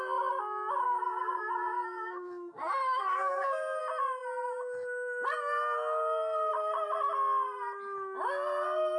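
Miniature pinscher howling with excitement in long, drawn-out howls, each held for a few seconds. The first howl wavers in pitch, and the later ones slide slowly downward, with short breaks for breath between them.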